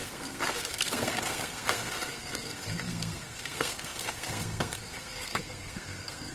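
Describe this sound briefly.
Fan palm leaves rustling and crinkling as they are handled and laid over a bamboo roof frame, in irregular rustles with a few sharper cracks.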